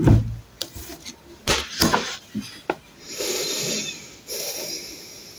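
Cards being handled on a wooden table: a soft thump, a few light taps and clicks, then two short spells of cards rustling and sliding.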